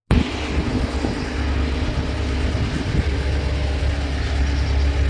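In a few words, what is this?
engine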